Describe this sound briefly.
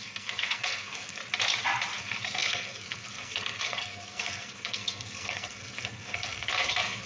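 Gloved hands tossing a pennywort and peanut salad in a stainless steel bowl: plastic gloves crinkling, leaves rustling and peanuts clicking against the metal in an irregular run of crackles.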